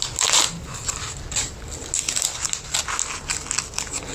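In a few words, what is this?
cat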